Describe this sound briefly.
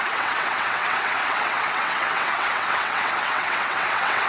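Audience applauding steadily.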